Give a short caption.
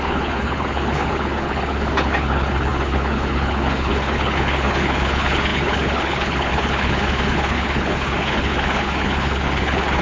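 Finlay 683 Supertrak tracked mobile screen running, its Deutz turbo diesel engine and vibrating screen box making a loud, steady low drone.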